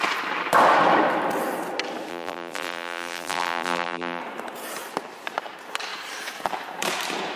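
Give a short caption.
Hockey pucks being shot at a goalie in an ice rink: many sharp clacks of stick on puck and pucks hitting pads, net or boards.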